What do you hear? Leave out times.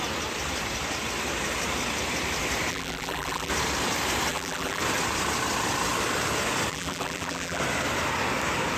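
City street traffic.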